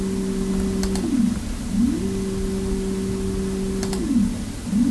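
Brushless DC motor under encoder-feedback control, giving a faint steady hum at 1000 RPM that falls away as the motor slows through zero and reverses, then rises back to speed; this happens twice, a little over a second in and again about four seconds in. A short click comes just before each slow-down.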